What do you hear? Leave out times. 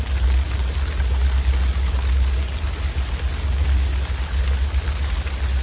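Steady rain falling, over a constant low rumble.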